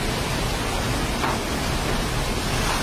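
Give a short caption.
Heavy monsoon rain falling steadily: a dense, even hiss of rain on the terrace and rooftops.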